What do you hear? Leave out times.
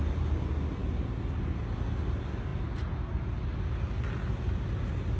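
Road traffic.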